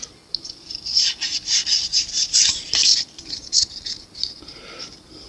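Pokémon trading cards sliding against one another as a stack from a freshly opened pack is worked through by hand: a quick run of soft rasping swipes, with one sharper click about three seconds in.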